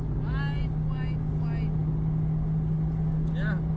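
Car running at a steady cruise, heard from inside the cabin: a constant engine drone with road rumble underneath. A few brief snatches of voice come over it.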